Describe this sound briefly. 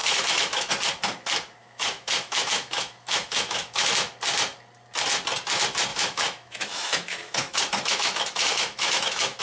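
Sears Tower Electric typewriter, built on Smith-Corona 5TE-series electric works, typing in quick runs of keystrokes with a few brief pauses between bursts.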